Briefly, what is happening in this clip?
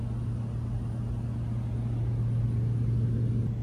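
Steady, loud drone of the Cessna 208B Grand Caravan's single turboprop engine and propeller, heard inside the passenger cabin in flight.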